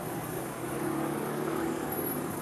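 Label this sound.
vehicle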